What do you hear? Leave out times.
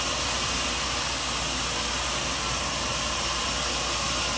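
Sawmill machinery running steadily: an even machine drone with a wide hiss, no pauses or changes.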